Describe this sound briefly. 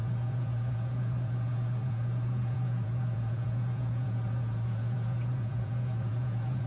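Bathroom exhaust fan running with a steady low hum, with a few faint clicks now and then.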